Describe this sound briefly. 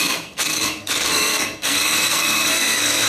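DeWalt cordless impact driver boring a counterbore hole into bengkirai hardwood. The motor whines in several short trigger pulls.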